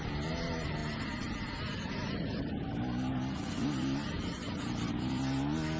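Dirt bike engine running on the trail, its revs rising and falling as the throttle is worked, with the pitch climbing about three to four seconds in and again near the end.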